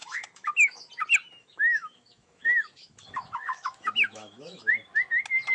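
Young white-rumped shama (murai batu) singing: a varied run of short whistles, chirps, clicks and arched slurred notes, with a quick string of notes a little past the middle.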